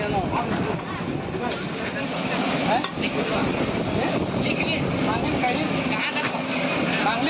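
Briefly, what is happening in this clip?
Indistinct chatter of several voices over a steady, noisy background.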